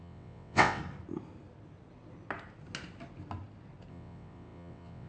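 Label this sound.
desoldering pump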